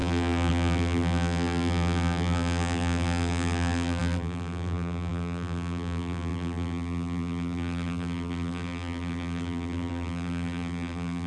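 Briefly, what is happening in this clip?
Kubota LX2610 compact tractor's three-cylinder diesel engine running steadily.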